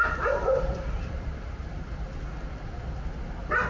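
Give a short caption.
A dog barking in short single barks.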